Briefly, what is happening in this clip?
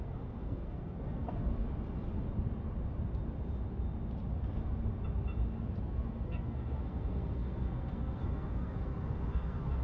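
Steady rumbling road and wind noise from riding a bicycle through city streets, with a few faint short squeaks.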